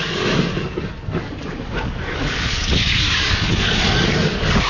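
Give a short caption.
Ice cubes poured from a bucket and packed into a bluefin tuna's body cavity to chill the meat: a long rushing, rattling noise with a few short breaks.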